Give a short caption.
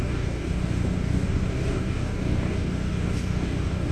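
A car engine running steadily with a low rumble, heard from inside the cabin.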